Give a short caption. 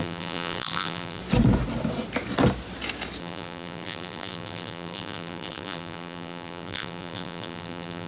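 Old fabric covering being peeled and torn off a wooden suitcase, with scattered clicks and taps of a metal tool against the case.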